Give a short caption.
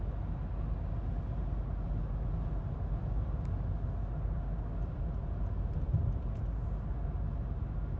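Steady low rumble of road and engine noise inside a car cruising at freeway speed.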